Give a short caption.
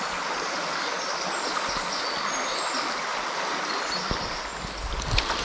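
River water flowing steadily over a shallow stony run.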